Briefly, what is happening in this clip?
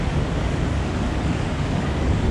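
Steady rushing of water in the boat ride's flume channel, an even hiss-like roar with no breaks.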